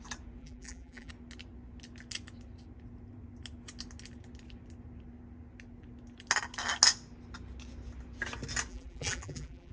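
Small hard-plastic toy kitchen pieces handled by hand: light clicks and taps of plastic against a plastic toy bowl, with a louder crackle of clear protective film being peeled off a toy piece about six and a half seconds in, and another cluster of handling noise near the end.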